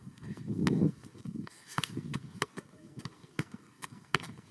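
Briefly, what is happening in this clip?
Basketball dribbled on an outdoor asphalt court: a string of sharp bounces at uneven intervals, about ten in all.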